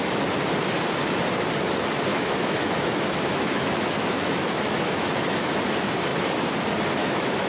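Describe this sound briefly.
Small waterfall cascading over granite rocks into a pool: a steady, even rush of falling water.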